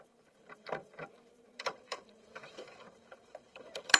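Irregular clicks and knocks from the driver moving about in an open race-car cockpit, helmet and gear bumping close to the onboard camera; the sharpest knock comes near the end. A faint steady hum runs underneath.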